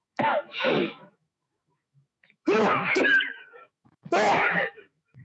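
A person's voice in four short, loud bursts with silent gaps between them.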